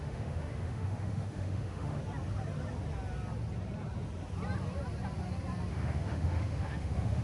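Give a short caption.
Busy city street ambience.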